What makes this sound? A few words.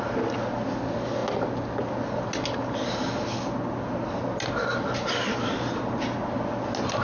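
laughter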